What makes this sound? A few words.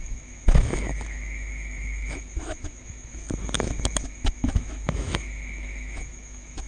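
computer mouse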